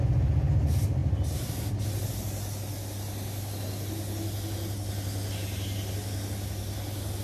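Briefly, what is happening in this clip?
Paint spray gun spraying in long steady hisses, broken off briefly a few times as the trigger is let go, over a low steady hum.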